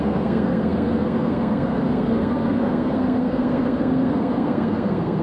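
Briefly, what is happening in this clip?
Mack truck's diesel engine running under load as the truck drives along, its pitch shifting a few times.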